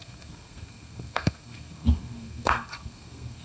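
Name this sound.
pop-it toy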